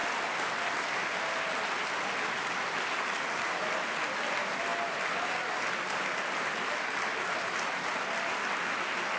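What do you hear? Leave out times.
Audience applauding long and steadily, with a few voices audible among the clapping.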